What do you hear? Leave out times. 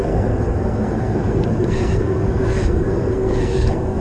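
A spinning fishing reel being cranked in short spells: a few brief rasps.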